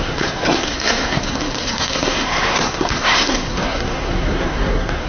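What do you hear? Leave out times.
Trading cards and foil pack wrappers being handled on a table.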